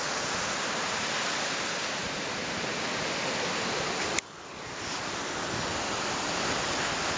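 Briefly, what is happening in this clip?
Ocean surf washing up a sandy beach, a steady rush of noise.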